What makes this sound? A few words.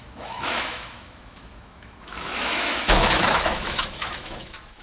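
machine noise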